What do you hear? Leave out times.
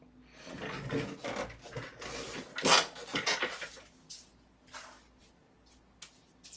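Art supplies being picked up and set down on a desk: an irregular run of clinks, knocks and rustles of small hard objects.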